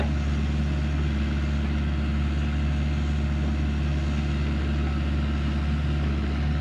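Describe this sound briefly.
Steady, low engine drone like a heavy vehicle idling, even in level throughout, with a few faint clicks.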